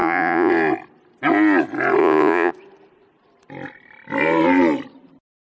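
Camel calling: about four loud, pitched calls in a row, each around a second long with brief gaps between, the second call the longest.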